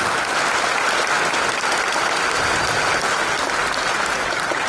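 Large audience applauding, the clapping thinning out near the end.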